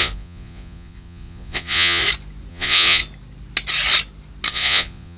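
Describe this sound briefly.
Steel bayonet blade drawn through a handheld pull-through knife sharpener.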